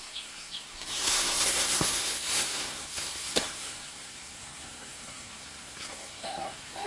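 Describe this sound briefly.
Plastic bag rustling and crinkling as it is handled, in two bursts, with a few short bird chirps and a couple of light knocks.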